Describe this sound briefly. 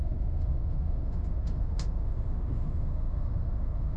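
Steady engine and road rumble of a bus on the move.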